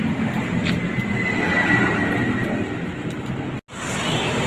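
Street noise with a motor vehicle engine running nearby, a steady low hum. A faint whistle-like tone drifts slightly down about one and a half seconds in, and the sound drops out for an instant near the end.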